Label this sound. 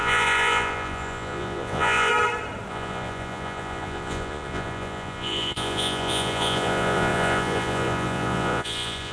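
car horn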